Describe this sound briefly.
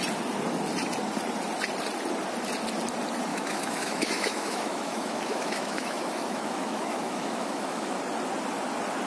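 Shallow, rocky river water rushing steadily over stones.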